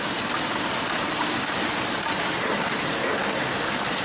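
SAILI KLQ-600B automatic grooving machine running, a steady mechanical noise with sharp clicks and knocks about twice a second as boards feed through it. The knocks are loudest near the end.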